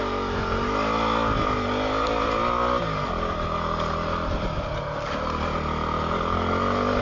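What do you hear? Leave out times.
Yamaha WR250R's single-cylinder four-stroke engine under way on a dirt trail.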